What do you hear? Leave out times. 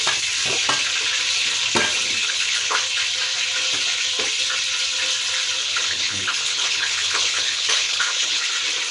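Hot cooking oil sizzling steadily in a saucepan, a constant hiss.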